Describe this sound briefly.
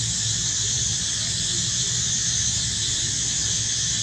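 Steady, high-pitched chorus of forest insects.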